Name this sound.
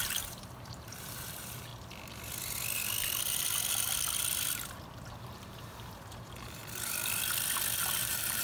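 toy boat motor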